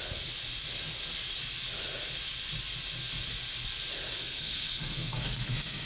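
K'nex ball machine running: a steady hiss with a low hum underneath, and a short run of plastic clicks about five seconds in.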